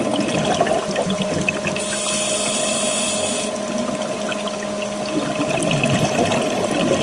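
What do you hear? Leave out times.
Scuba diver breathing through a regulator underwater.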